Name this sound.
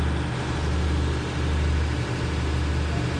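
train engine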